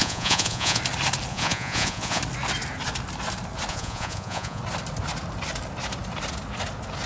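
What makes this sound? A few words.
horse hooves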